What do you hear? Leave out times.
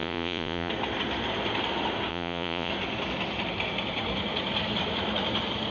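Indian Railways passenger coaches rolling past at close range on the adjacent track: a steady rumble and clatter of wheels on rails.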